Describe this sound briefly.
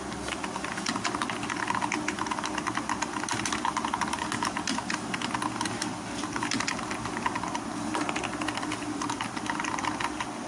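Typing on an iNote 38BT Bluetooth keyboard with a key-skin cover fitted over its round keys: a quiet, irregular patter of key presses.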